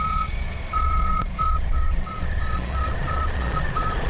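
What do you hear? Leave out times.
Tandem-axle dump truck reversing.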